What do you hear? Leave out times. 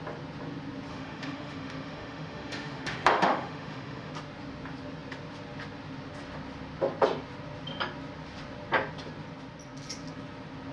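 Wooden knocks and clunks as the timber parts of a new bell wheel are handled and fitted together by hand.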